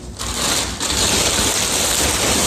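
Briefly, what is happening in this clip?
Clothes and a shopping bag being handled and packed, rustling and crinkling unevenly.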